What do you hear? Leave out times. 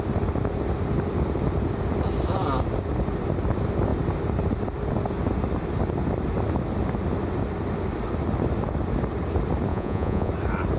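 Motorcycle engine idling while stopped, a steady low rumble with wind noise on the microphone.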